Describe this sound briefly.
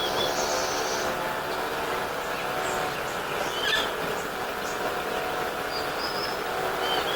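Small forest birds chirping and calling in short, high notes again and again, faint.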